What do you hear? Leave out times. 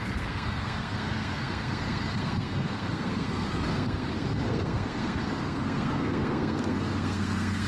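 Caterpillar Challenger 35 rubber-tracked tractor's diesel engine working under load as it pulls a cultivator through stubble.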